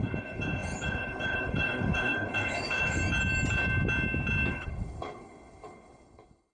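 Railway crossing bell ringing in an even repeating ding, about two strokes a second, over the low rumble of a freight train moving away. The bell stops about five seconds in as the crossing gates rise, and the rumble then fades out.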